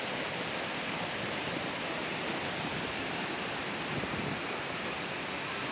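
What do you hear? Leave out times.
Tad Yuang waterfall pouring over rock ledges close by: a steady, loud rush of falling water.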